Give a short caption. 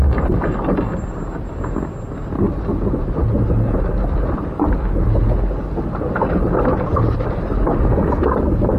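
Jeep Wrangler crawling slowly over a rock trail: a low engine and drivetrain rumble with scattered knocks as the tyres and underbody work over the rocks.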